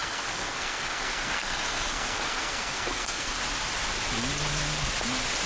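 Steady rush of running water from a stream-fed waterfall, with a few sharp clicks and a brief low voice about three-quarters of the way through.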